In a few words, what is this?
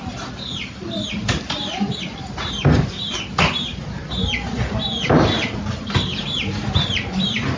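chick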